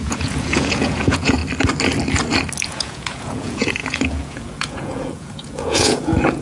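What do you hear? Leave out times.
Close-miked biting and chewing of crunchy cereal-flake-coated fried chicken: many short, sharp crunches.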